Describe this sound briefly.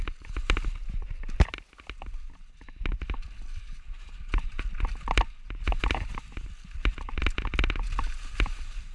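Mountain bike descending a dry, rough dirt trail: tyres on loose dirt and leaves, with frequent irregular rattles and knocks as the bike goes over rocks and roots, over a steady low rumble of wind buffeting the camera's microphone.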